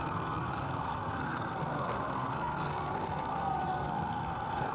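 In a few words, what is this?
siren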